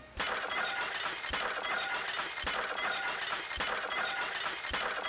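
Glass shattering: a dense, continuous tinkling and crackling of breaking glass that starts about half a second in. A dull thud repeats roughly once a second.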